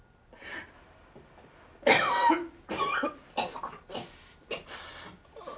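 A man coughing in a fit: a short cough, then a loud rasping cough about one and a half seconds in, followed by a run of shorter coughs.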